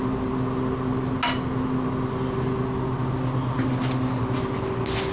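Refrigeration unit of a walk-in egg chiller running with a steady low hum, with one sharp click about one and a half seconds in.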